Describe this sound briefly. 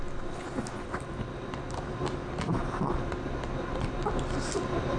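Chihuahua gnawing on a calf neck bone, with scattered crunching and clicking chews.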